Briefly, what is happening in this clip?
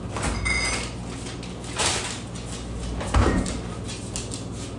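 Kitchen handling noise: scattered light knocks and clatter.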